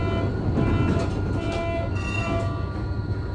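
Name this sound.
tram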